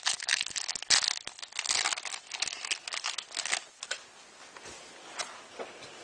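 Foil trading-card pack wrapper being torn open and crinkled in the hands: a dense run of crackling for about four seconds, then quieter handling of the cards.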